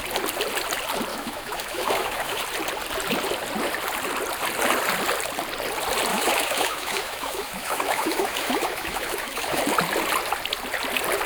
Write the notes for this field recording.
when i arrived in Sinazongwe in June, water levels of the lake were still very high... also the soundscapes at the lake were very different from what i had experienced in August 2016...